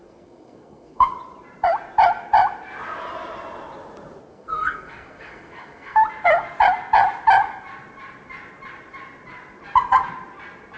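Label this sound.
turkey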